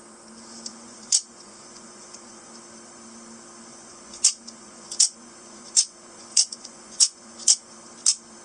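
PK72 automatic spring knife firing and retracting its blade: nine sharp snapping clicks of the spring mechanism, one about a second in, then eight in quick succession, roughly one every half second or so.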